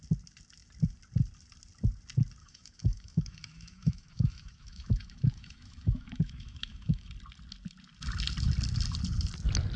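Slow heartbeat, a double lub-dub thump about once a second, over faint underwater hiss. About eight seconds in, loud rushing and splashing water as the camera breaks the surface.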